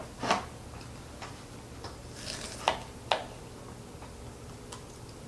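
Scattered small clicks and knocks of a food container being handled and worked at to get it open, irregular and spaced out, with two sharper clicks about halfway through.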